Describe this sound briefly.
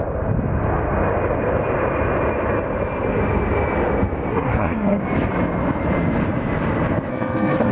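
Airbus A330 twin-engine jet airliner climbing out at takeoff power: a loud, steady jet engine noise.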